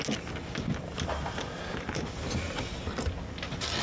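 Scattered light clicks and handling noises over a steady low hum, with a short rustle near the end.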